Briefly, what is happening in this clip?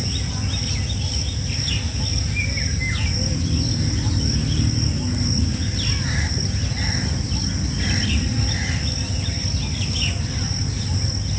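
Outdoor ambience: a steady high-pitched insect buzz throughout, with intermittent short bird chirps, over a low steady rumble.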